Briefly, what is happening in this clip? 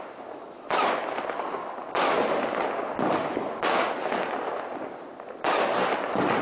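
Aerial fireworks bursting in the sky.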